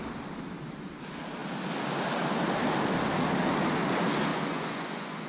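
Sea waves breaking and washing up a shingle beach: the surf swells up about one and a half seconds in, peaks, then dies away again.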